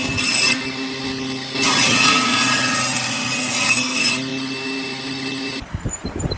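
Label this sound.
table saw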